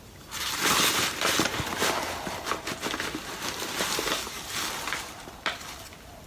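Heavy paper bag crinkling and rustling as a hand with a metal scoop digs into the red iron oxide powder inside it, for about four and a half seconds, then a single sharp tap about five and a half seconds in.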